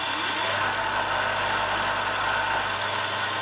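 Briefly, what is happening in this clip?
Metal lathe running under power while its cutting tool turns down a metal shaft: a steady whine with cutting noise.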